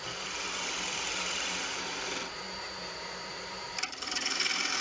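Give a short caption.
Wood lathe running with a steady hum while a gouge cuts spalted maple mounted off-centre for multi-axis turning, a hissing, rasping scrape of the cut in several separate passes.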